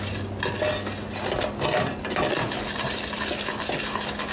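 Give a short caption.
A spoon stirring caramel sauce in a stainless steel saucepan, with irregular scrapes and clinks against the pan as it works caramel stuck to the pan's side.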